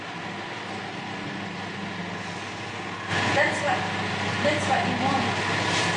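Steady whirring hum of several electric room fans, carrying a low electrical hum; a voice starts talking over it about halfway through.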